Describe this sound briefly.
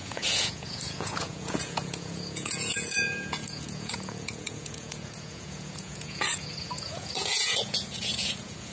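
Metal spatula scraping and tapping against a glass plate while cooked rice is dished out: scattered scrapes and clinks, a few with a brief ringing tone.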